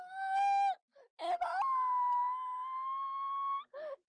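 A young woman wailing loudly in distress: a short held cry in the first second, then a long, high, steady wail of about two seconds that breaks off near the end.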